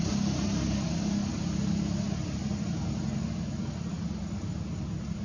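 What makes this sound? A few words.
engine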